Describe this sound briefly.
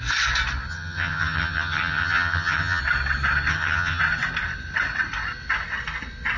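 Model steam locomotive running slowly along the track: the small motor and gearing whir with a dense, rattly clicking of wheels and rods on the rails.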